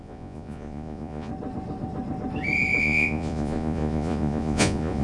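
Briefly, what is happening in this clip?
Inside the cabin of Jomo Electric Railway DeHa 101 running under power.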